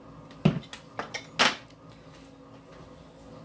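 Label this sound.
grinder lid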